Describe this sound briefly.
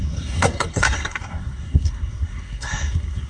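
Crows cawing again and again, with smaller birds chirping in between, over a steady low rumble. A few sharp clicks stand out.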